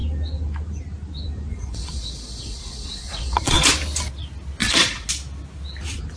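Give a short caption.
APS M50 CO2-powered bolt-action airsoft sniper rifle firing.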